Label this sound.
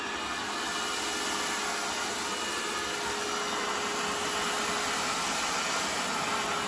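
vacuum cleaner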